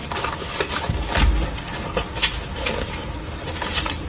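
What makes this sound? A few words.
toy handling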